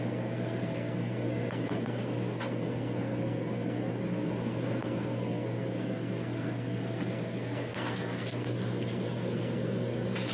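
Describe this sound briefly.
Steady low hum of running reef-aquarium equipment (pumps and powerheads).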